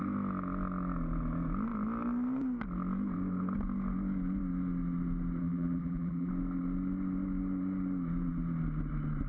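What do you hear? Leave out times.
Motorcycle engine heard from the bike itself while riding a dirt trail.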